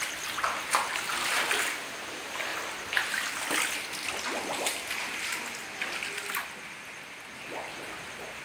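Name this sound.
wading water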